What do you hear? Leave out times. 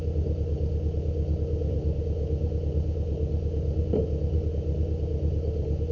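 Service truck's engine running at a steady idle.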